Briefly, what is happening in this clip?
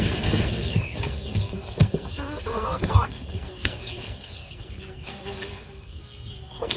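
Small flock of chickens, a rooster, hens and young chicks, clucking and giving many short high calls while pecking at scattered feed, with a few sharp ticks.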